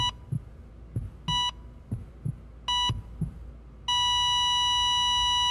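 Hospital heart monitor beeping three times about 1.4 seconds apart, with soft low heartbeat thumps, then about three and a half seconds in going into a steady flatline tone. The tone is pitched on a B, the monitor's sign of the heart stopping.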